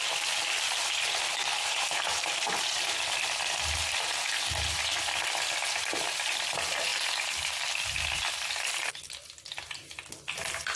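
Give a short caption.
Chicken drumsticks frying in oil in a pan: a steady sizzle, with a few low knocks as they are turned with tongs.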